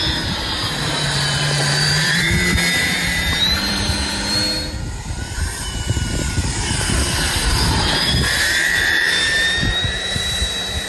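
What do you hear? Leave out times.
Electric RC plane's brushless motor (Twisted Hobbys 2814 2050KV) spinning a 12x6 propeller, a whine that shifts in pitch as the plane makes two passes.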